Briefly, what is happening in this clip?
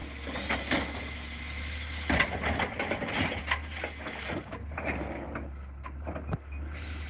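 Automated side-loader garbage truck's engine running steadily, with repeated clanks and knocks from its mechanical arm as it grabs, lifts and empties wheeled trash carts.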